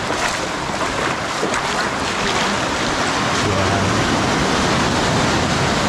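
Small waves washing in over a shallow, weed-covered rock shelf at the water's edge: a steady wash of surf.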